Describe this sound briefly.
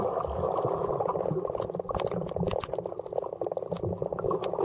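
Muffled underwater sound of water churning and gurgling around a camera held below the surface, a continuous rushing that swells and fades unevenly, with scattered faint clicks.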